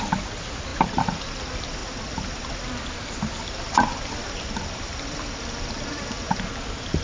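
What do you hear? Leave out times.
Knife chopping lettuce and slicing a tomato on a wooden cutting board: scattered knocks of the blade on the board.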